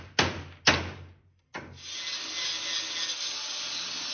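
Claw hammer striking steel frame tabs, three sharp blows in the first second. About two seconds in, a handheld angle grinder starts and runs steadily, its disc grinding on the steel with a thin high whine.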